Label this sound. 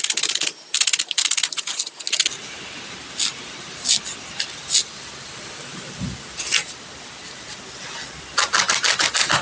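felting needle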